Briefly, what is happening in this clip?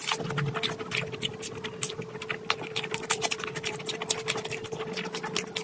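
Close-miked eating sounds: wet chewing, lip smacking and fingers squishing through rice and curry, as many quick small clicks over a steady low hum.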